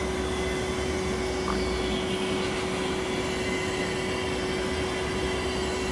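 Large model beam engine fitted with new valves, running steadily: a continuous hiss with a constant hum underneath and no distinct beats, the engine now turning over more smoothly.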